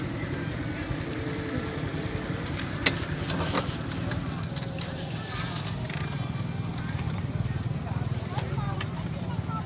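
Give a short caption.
Outdoor ambience at a busy motorbike lot: a steady low motorbike engine hum with people talking faintly in the background.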